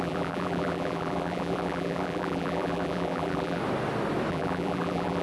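Steady rushing noise with a constant low hum underneath, the background soundtrack of old, worn video footage.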